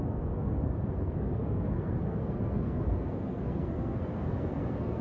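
Ocean surf breaking on a sandy beach: a steady low rush of waves, its hiss filling in a little after about two seconds.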